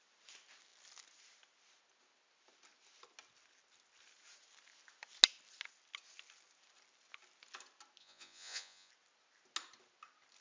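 Gloved hands handling a restored diecast Lamborghini Urus model car: scattered light taps and clicks on the metal and plastic body with soft rustles of the gloves, and one sharp click about halfway through.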